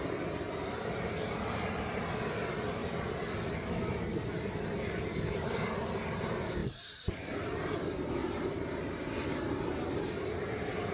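Hand-held gas torch burning at full flame over shellfish on a grill, a loud, steady rush of noise. It drops out briefly about six and a half seconds in, with a single sharp click as it comes back.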